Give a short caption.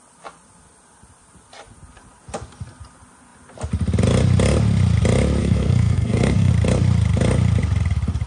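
A few clicks.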